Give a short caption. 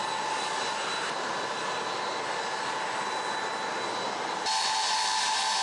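Ilyushin Il-76 transport's four turbofan engines running on the ground: a steady jet rush with high-pitched turbine whines.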